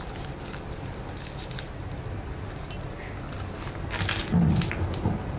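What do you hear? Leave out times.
Eating sounds.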